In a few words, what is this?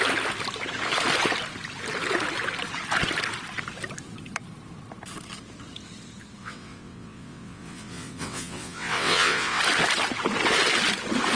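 water sloshing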